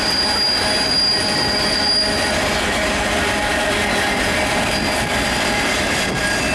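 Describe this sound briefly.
Freight train of covered grain hopper cars rolling past: a steady loud rumble of steel wheels on rail. Thin high wheel squeals come and go over it.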